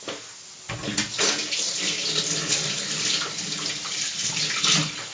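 Water running in a steady stream, as from a kitchen tap, starting abruptly about half a second in and stopping shortly before the end.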